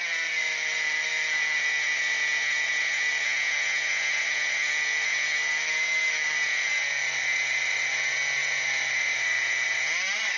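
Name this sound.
RC nitro engine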